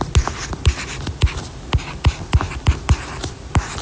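Stylus tapping and clicking on a tablet's glass screen while writing numbers by hand. It makes a series of irregular light ticks, a few per second.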